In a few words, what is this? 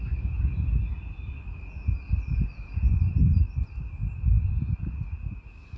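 stream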